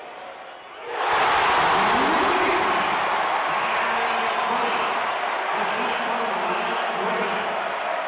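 Basketball arena crowd cheering and clapping after a home-team three-pointer. It erupts suddenly about half a second in, stays loud, and cuts off abruptly near the end.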